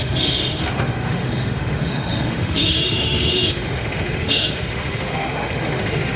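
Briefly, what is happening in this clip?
Busy street with a diesel tractor engine running and people talking.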